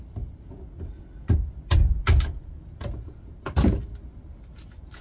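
Four sharp hammer strikes on a microwave oven transformer's steel lamination core held in a vise, knocking the core apart to free the copper windings, with lighter metallic clinks between.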